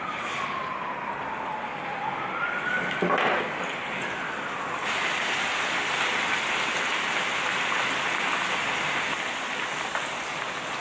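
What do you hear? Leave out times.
Sweet potato fries deep-frying in oil in a small saucepan.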